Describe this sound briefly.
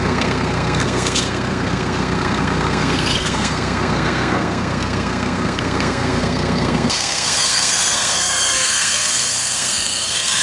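Compact diesel tractor engine running steadily while its front loader holds a man basket raised.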